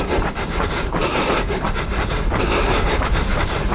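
A runner's footfalls and the jostling of a chest- or head-mounted action camera, in quick succession, over wind rumbling on its microphone while running.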